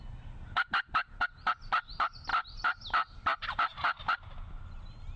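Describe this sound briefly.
Wild turkey yelping.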